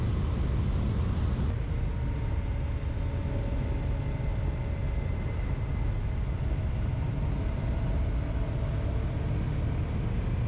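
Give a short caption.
Honda ST1300 Pan European motorcycle's V4 engine running at road speed, its note slowly rising and falling, under heavy low wind rumble on the microphone.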